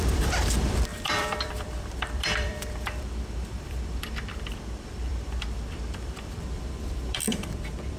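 Scattered sharp metallic clicks and clinks as the 13 mm shaft is slid through the brake caliper hardware, a couple of them with a brief metallic ring, over a faint low hum.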